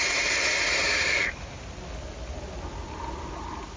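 A long drag on a vape, a Pulse mod with an Athena atomizer: a steady hiss of air drawn through the firing coil that cuts off suddenly about one and a half seconds in, followed by a softer breathy exhale of the vapour.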